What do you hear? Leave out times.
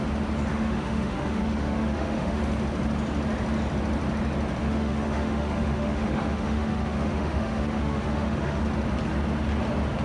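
MTR Kwun Tong line train at the platform behind the screen doors: a steady rumble with a constant low hum.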